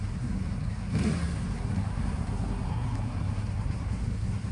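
Yamaha YZF-R1 sport bike's inline-four engine idling steadily, with one quick throttle blip about a second in.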